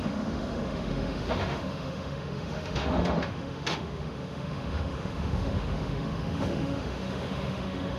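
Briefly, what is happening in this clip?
Hyundai 220LC excavator's diesel engine running steadily under load while it digs earth and rock, with a few sharp clunks and rattles.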